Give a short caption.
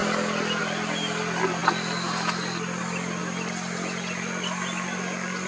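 Outdoor ambience.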